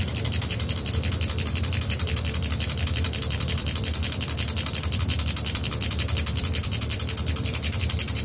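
Hand-held solder sprinkler: a toothed brass bar scraped rapidly against a slender metal tube, making a fast, even ratcheting rasp as it shakes powdered solder onto a silver filigree pendant. It cuts off suddenly near the end.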